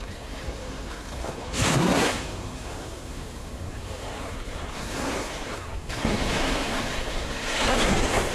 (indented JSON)
{
  "title": "bul. \"Primorski\", Primorski, Varna, Bulgaria - Central Beach Varna",
  "date": "2021-12-20 09:25:00",
  "description": "Waves, seagulls and some wind on a sunny winter morning at the central beach of Varna. Recorded with a Zoom H6 using the X/Y microphone.",
  "latitude": "43.20",
  "longitude": "27.92",
  "timezone": "Europe/Sofia"
}